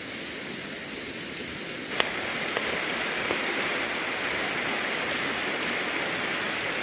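Riverside stream flowing with a steady rush of water. A click comes about two seconds in, after which the rush is louder and brighter.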